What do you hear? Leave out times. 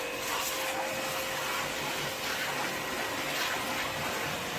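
Hiroma pressure washer running steadily, its motor and pump humming under the hiss of the high-pressure water jet spraying on a car's paintwork.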